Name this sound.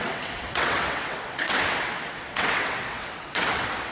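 table tennis ball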